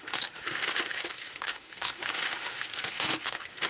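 Hard rock crab shells clicking and clattering against each other and a stainless steel mesh colander as the crabs are handled, with the loudest clatter about three seconds in.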